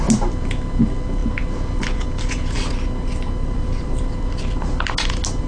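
Small clicks and rustles of a mayonnaise sauce packet being torn open and squeezed out over a sandwich in its paper wrapper, with a few sharper clicks about five seconds in.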